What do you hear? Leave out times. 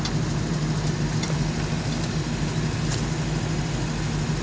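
Motor vehicle driving along at a steady speed: a constant low engine hum with road and tyre noise, and a few light rattles.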